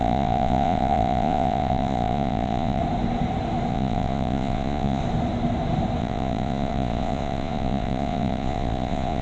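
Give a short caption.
Doha Metro train running through an underground tunnel, heard from inside the carriage.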